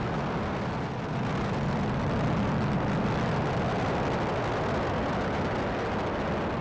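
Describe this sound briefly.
Delta IV Heavy rocket climbing after liftoff.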